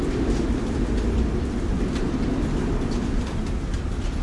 Utena, Lithuania, wind
Strong wind, gusts to 70 km/h. I have found some place to hide my mics...
Utenos rajono savivaldybė, Utenos apskritis, Lietuva, 17 January 2022, ~17:00